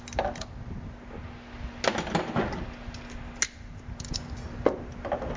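Light clicks and clattering knocks at irregular intervals as small flange pieces for a Corvette rocker panel are handled, over a steady low hum.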